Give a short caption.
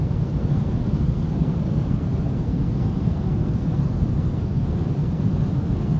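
Steady pink noise: an even, featureless rush with most of its weight in the low end.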